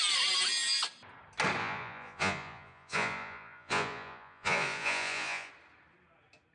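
A cut-off wheel tool hisses and whines down during the first second. Then a hammer strikes the cut steel lower tie bar five times, about one blow every three-quarters of a second, each with a short metallic ring, knocking the bar free.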